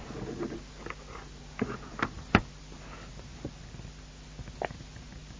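Scattered sharp clicks and knocks from hands handling the plastic case of a PNI HP55 CB radio, the loudest about two and a half seconds in, over a steady low hum.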